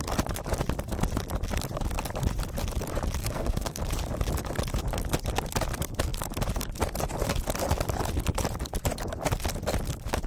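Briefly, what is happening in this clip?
Constant scraping, knocking and wind noise from a phone taped to a moving dog's collar, the microphone rubbed against the collar and fur and jolted with each movement.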